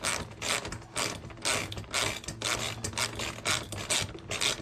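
Hand ratchet wrench clicking as it runs nuts down onto bolts, several clicks a second in quick batches with short pauses between strokes.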